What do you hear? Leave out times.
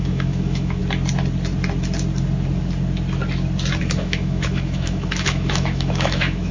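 Scattered faint clicks and rustles as a paper packet and a plastic bowl are handled on a table, over a steady low hum.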